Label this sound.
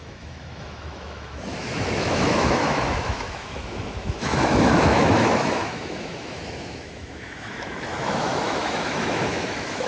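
ocean waves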